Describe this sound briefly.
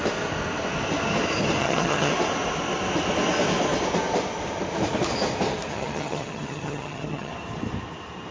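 HCMT electric multiple unit pulling away from a station platform.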